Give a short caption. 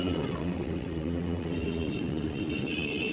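Many motorcycles riding past one after another at low speed, their engines running together in a steady mix.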